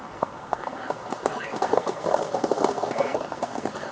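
Gravel crunching in a quick, irregular patter of small clicks that grows louder in the middle of the stretch, with a few short high chirps over it.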